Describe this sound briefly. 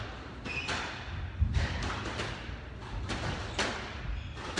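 Squash rally.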